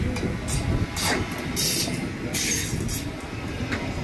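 NS double-deck electric passenger train (VIRM) rolling along the platform, a steady low rumble of wheels on rails. Several short high hissing bursts come through in the middle.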